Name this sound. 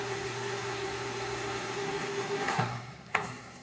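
lathe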